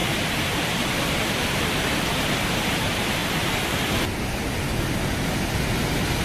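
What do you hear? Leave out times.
Water from the HE Rama reservoir overflowing the dam's spillway crest and plunging into the pit below.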